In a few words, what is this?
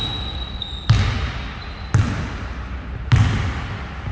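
basketball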